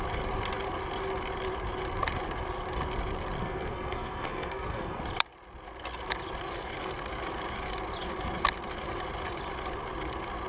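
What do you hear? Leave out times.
Riding noise of a bicycle rolling along a paved trail: wind buffeting the camera's microphone over the rumble of the tyres, with frequent small clicks and rattles from bumps.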